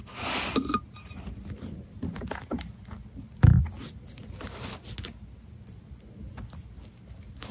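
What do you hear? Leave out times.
A glass jar and a ceramic plate being handled on a carpeted floor: scattered light clicks and taps.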